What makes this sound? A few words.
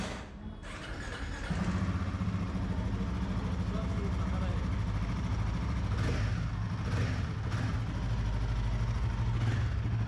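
motorcycle engine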